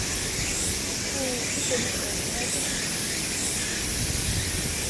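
Steady hissing outdoor background noise with a low rumble underneath, and faint distant voices now and then.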